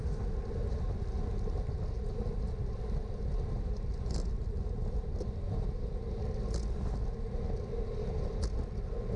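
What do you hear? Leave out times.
Steady wind rumble on a bicycle-mounted action camera's microphone while riding at speed, mixed with tyre and road noise, with a few short clicks scattered through it.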